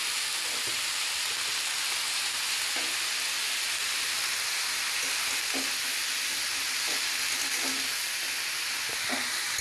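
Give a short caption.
Cauliflower stems, potato and aubergine frying in a metal karai with a steady sizzle. Now and then a metal spatula scrapes and taps against the pan as they are stirred.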